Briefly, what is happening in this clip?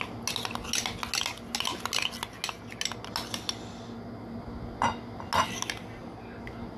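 Metal spoon stirring a thick creamy dressing in a white ceramic bowl, clinking and tapping against the bowl.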